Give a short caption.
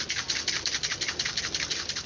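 Liquid shaking in a plastic bottle: a mix of mosquito-repellent lotion and water, shaken by hand to dissolve the lotion.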